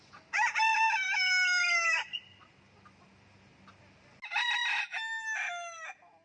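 Two rooster crows, each about two seconds long and a couple of seconds apart, each drawn out and sliding down in pitch at its end.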